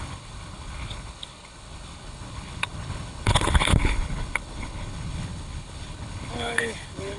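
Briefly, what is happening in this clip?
A brown trout being released by hand into a lake at the bank's edge.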